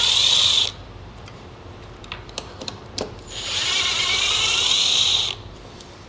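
Power screwdriver running twice, each time for about two seconds, with a few small clicks in between: most likely unscrewing fasteners during the teardown.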